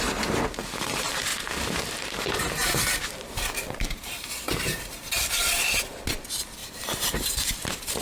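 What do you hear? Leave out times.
Blocks of dyed gym chalk crushed and crumbled in bare hands: a dense, crisp crunching and crackling, with many sharp snaps as pieces break apart.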